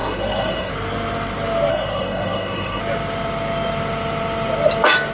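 Cat M314 wheeled excavator's diesel engine running with a steady hydraulic whine as its grapple handles a concrete kerb block. A single sharp clunk near the end as the kerb comes down on concrete.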